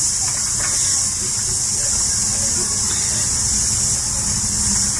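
Wooden spinning wheel running as yarn is spun, its flyer and wheel mechanism making a soft, steady clicking rumble. Under it, a steady high drone of cicadas.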